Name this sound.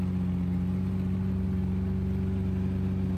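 car engine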